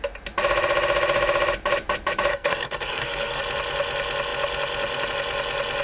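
Xiegu G90's internal antenna tuner relays clicking, then chattering so fast they blend into a steady buzz as the tuner searches for a match on the 160 m band. A run of separate clicks breaks in about one and a half seconds in.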